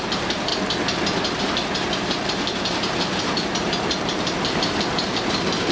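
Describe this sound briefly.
Large stationary diesel engine running with a fast, even beat.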